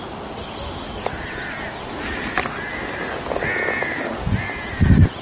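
Arctic terns giving harsh, grating calls, four or five in a row. There is a sharp click about halfway through, and low thumps near the end are the loudest sound.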